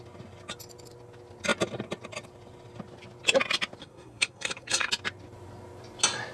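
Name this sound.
Allen wrench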